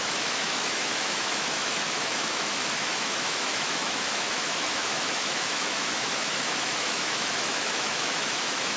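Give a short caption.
Stream water pouring over a rock ledge in a small waterfall: a steady, even rush of falling water that does not change.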